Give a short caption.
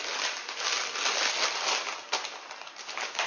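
Plastic grocery packaging crinkling and rustling as packets are picked up and moved about in a plastic basket, an irregular run of small crackles.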